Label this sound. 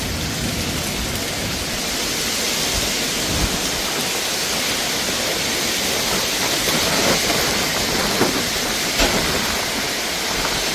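rain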